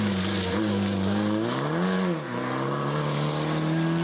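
Fiat Abarth 500 R3T rally car's turbocharged four-cylinder engine approaching at high revs. The revs dip, rise and fall once about halfway through, then hold and climb slowly as the car nears.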